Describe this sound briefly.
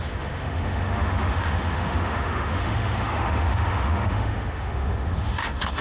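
Gloved hands working among plastic cowling and a wiring loom in an engine bay make scattered clicks and taps.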